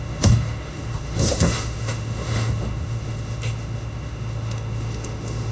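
A sharp click about half a second in, then a brief patch of small clicks and rustling as loose wire jump rings, chainmail and pliers are handled, with a few faint ticks after. A low steady hum runs underneath.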